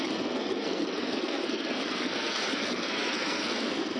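Rescue helicopter hovering during a hoist lowering: steady, loud rotor and engine noise mixed with wind rushing past the open cabin door, heard over the crew's open intercom microphone.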